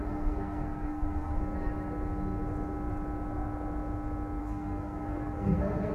kasinsky: a day in my life
...at the end of the day. Is my birthday...buzz of a streetlight...some passerby...
Ascoli Piceno AP, Italy, 27 May 2010